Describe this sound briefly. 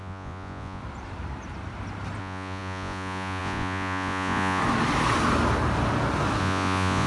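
Street traffic.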